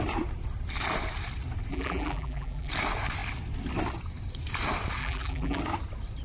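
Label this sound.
bucket bailing water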